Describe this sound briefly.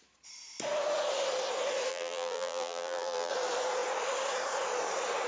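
Handheld gas torch with a yellow fuel cylinder burning, its flame hissing loudly and steadily with a steady tone as it is played over a fresh epoxy resin pour to pop surface bubbles.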